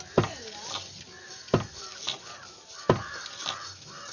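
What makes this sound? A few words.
wok stirring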